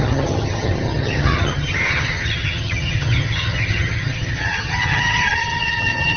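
A rooster crowing once, a single long held call about four and a half seconds in, with small birds chirping before it.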